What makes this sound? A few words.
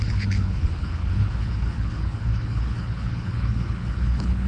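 vehicle engine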